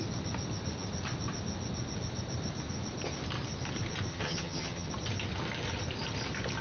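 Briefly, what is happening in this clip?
Steady high-pitched insect chorus with a fast, evenly pulsing chirp.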